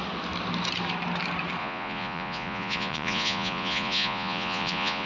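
Scattered small clicks and rattles of a snack package being handled as coloured pieces are picked out, over a steady low hum.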